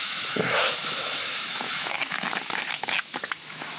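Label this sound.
pouring soda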